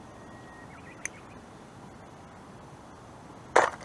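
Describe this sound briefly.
Steady faint outdoor hiss with two light ticks.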